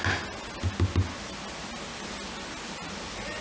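A round blending brush dabbed onto an ink pad to load it with ink: three quick taps, then three softer ones about half a second in.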